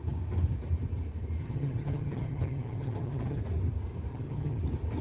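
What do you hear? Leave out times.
Indian Railways LHB passenger coaches passing close by at speed: a steady, loud rumble of steel wheels on the rails, with continuous wheel clatter and clicks over the track.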